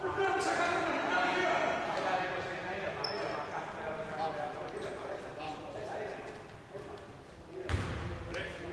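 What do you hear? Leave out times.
A basketball being bounced on a hardwood court in a large, echoing, mostly empty sports hall.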